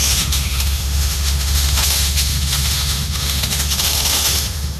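Dry leaf litter crackling and rustling underfoot in irregular crunches, over a steady low rumble.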